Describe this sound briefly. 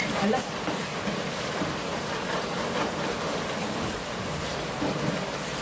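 Pork binagoongan sizzling in a metal wok, frying in fat rendered from the pork itself, with no oil added. A metal ladle stirs it, scraping and clinking against the pan at irregular moments.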